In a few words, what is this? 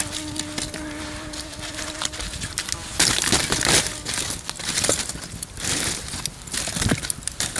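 firewood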